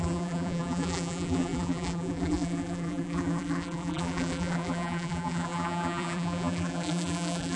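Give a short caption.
Dirt-track stock car engines revving as the cars lap the oval: the engine note rises and falls again and again as they drive through the turns and down the straights.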